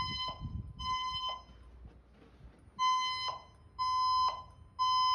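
Fire alarm evacuation tone from the building's ceiling voice-evacuation speakers, sounding the temporal-three pattern: loud half-second beeps in threes, about one a second, with a longer pause between each group of three.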